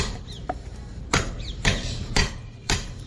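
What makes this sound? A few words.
chisel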